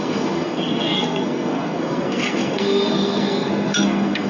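A steel ladle scooping thick rabdi from a steel pan and pouring it into a cut-glass bowl, clinking against the dishes a few times, the sharpest clink about three and a half seconds in, over steady background noise.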